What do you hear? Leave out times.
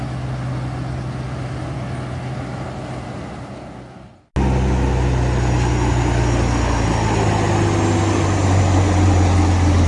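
Heavy dump truck's diesel engine running loud as it rounds a hairpin bend: a deep drone whose pitch rises and falls, with a faint high whine over it for a while.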